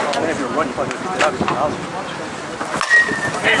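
Softball bat hitting a pitched ball: one sharp crack about three seconds in, with a short ringing tone after it. Shouting from teammates follows near the end.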